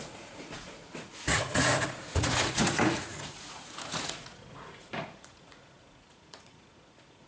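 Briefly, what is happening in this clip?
Paper and cardboard being handled while a parcel is unpacked.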